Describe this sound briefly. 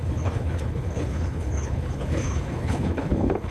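DJ class diesel-electric locomotive running under way, heard from its open outside walkway: a steady loud low rumble from the engine and running gear, with short clicks from the wheels on the track.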